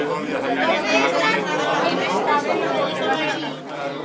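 Crowd chatter: many people talking at once, their voices overlapping into a steady hubbub.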